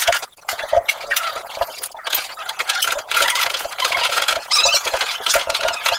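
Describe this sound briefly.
Plastic headlight assembly of a Toyota Corolla Altis being handled and worked at its mounting: scattered clicks and short high squeaks.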